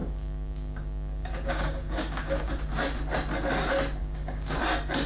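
Hands handling the blue plastic bracket frame of a pack of prismatic LiFePO4 cells: irregular plastic clicks, rattles and rubbing from about one and a half seconds in, with one sharp click near the end.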